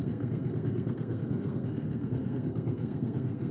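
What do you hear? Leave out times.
Small boat's outboard motor running steadily at an even speed, pushing the boat along.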